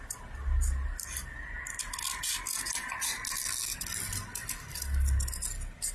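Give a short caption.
Small scissors snipping through folded paper in many short, irregular cuts, with a few soft low bumps from handling.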